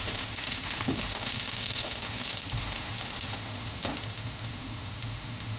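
Korean vegetable pancake frying in shallow oil in a nonstick pan, sizzling with a scatter of small pops and crackles that slowly fades. There is a light click about four seconds in.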